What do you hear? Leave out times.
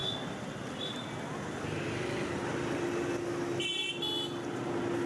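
Charcoal grill at a street stall with a steady hiss of background noise, and several short metallic clinks of a metal spatula against the wire grill basket, each ringing briefly.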